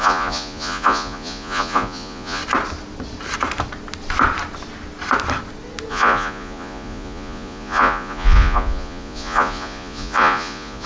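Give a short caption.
Kitchen knife chopping sweet potato into small pieces on a cutting board.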